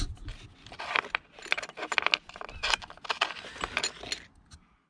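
Irregular small clicks and rattles of plastic and metal parts as a hand moves the servo linkage inside a 1/5-scale RC monster truck's chassis, stopping about four and a half seconds in.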